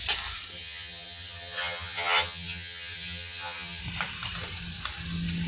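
Cumin seeds and cloves sizzling faintly in hot oil in a steel kadhai, with a few light clicks and ticks scattered through, a small cluster of them about two seconds in.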